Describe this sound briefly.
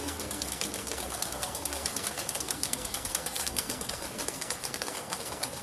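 A fast, steady clicking rattle over a low murmur of a crowd.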